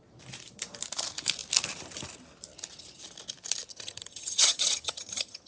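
A small plastic wrapper being torn open and crinkled in the hands, in bursts of crackling, loudest a little before the end.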